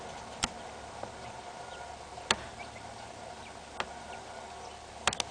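Two-day-old quail chicks peeping faintly, with a few sharp ticks spaced well apart and a quick cluster of them near the end from beaks pecking at sand and gravel.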